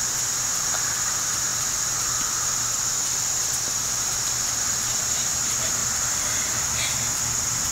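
Steady, high-pitched chorus of insects droning without a break.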